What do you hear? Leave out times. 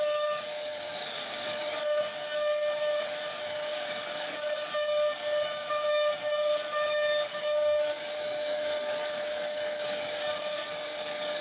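CNC router spindle whining steadily as its carving bit cuts relief patterns into a solid wood door panel, with a constant hiss of cutting.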